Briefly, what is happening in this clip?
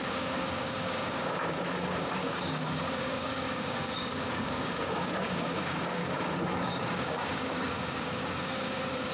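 Hyundai hydraulic excavator's diesel engine and hydraulics running steadily under load, with occasional knocks and clatter as the bucket works through stones.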